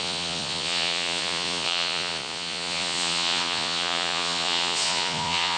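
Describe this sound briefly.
Sounds of a live ice hockey game: skates scraping the ice and the knock of sticks and puck over a steady rumble, echoing in a large rink hall.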